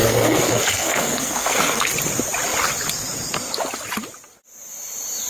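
Water splashing and sloshing from someone wading in a river, with many small irregular splashes, over a steady high drone of insects. The sound drops out briefly about four and a half seconds in, then the insect drone carries on alone.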